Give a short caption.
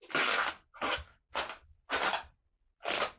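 Latex modelling balloons rubbing and squeaking as they are handled and twisted into shape, in a long run of short, irregular bursts.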